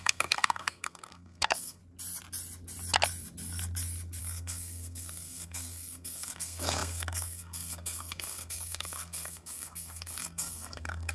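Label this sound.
aerosol spray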